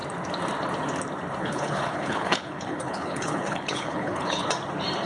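Pastry-wrapped chicken parcels deep-frying in hot oil in a wok: a steady sizzling and bubbling, with small crackles and one sharper tick about two seconds in.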